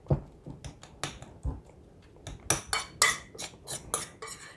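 A utensil clicking and scraping against a mixing bowl in quick, irregular strokes as chunks of tuna are flaked apart. The strokes come sparsely at first, then louder and closer together in the second half.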